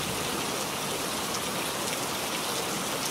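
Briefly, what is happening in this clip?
Soft, steady rain: an even wash of many raindrops that does not change.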